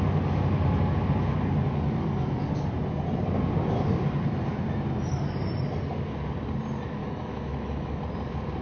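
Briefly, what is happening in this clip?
Cabin of a 2011 NABI 40-SFW transit bus heard from the back seat: its Cummins ISL9 diesel engine runs steadily and gradually eases off.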